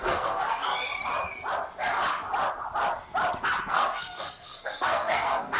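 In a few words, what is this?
dog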